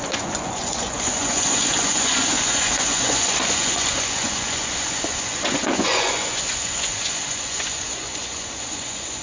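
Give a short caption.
Contents of an overvolted air fryer burning, with a steady high sizzling hiss and scattered cracks.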